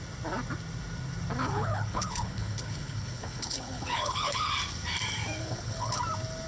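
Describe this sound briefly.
Chickens clucking.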